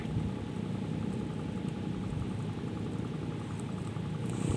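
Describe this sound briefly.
Steady drone of a boat engine running at a constant low speed.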